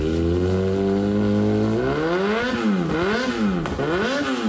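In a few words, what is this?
motorcycle exhaust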